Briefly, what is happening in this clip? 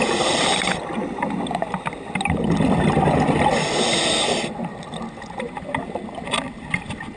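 Underwater breathing through a scuba regulator.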